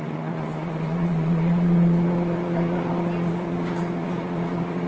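Scania K230UB single-deck bus under way, heard from inside the passenger cabin: a steady drone from the engine and drivetrain, rising a little in pitch and loudness over the first two seconds, then holding slightly quieter.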